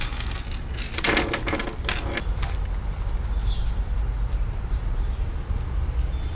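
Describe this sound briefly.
Handling of a leather wallet: paper bills and leather rustling in three short bursts, with scattered sharp metal clicks and clinks from its snap fastener and steel wallet chain.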